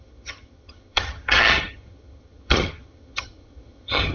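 Lenormand cards being shuffled and dealt onto a table: about five short card rustles and slaps. The loudest comes about one and a half seconds in, and the last, near the end, lands with a dull thump as a card or the deck is set down.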